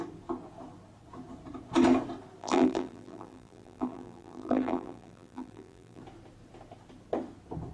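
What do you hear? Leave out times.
Handling noise of a wet-and-dry vacuum's plastic motor head as a polyurethane foam filter is fitted onto its filter cage: light rubbing and small clicks.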